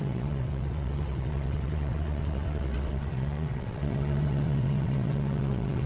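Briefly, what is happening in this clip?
Freshly in-frame-overhauled Caterpillar diesel engine of a semi truck pulling on its break-in run, heard from inside the cab. The engine note dips and steps in pitch several times as gears change, with a thin high whistle rising and falling over it.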